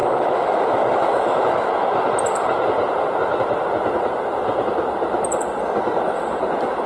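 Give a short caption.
Diesel railcar running on the line.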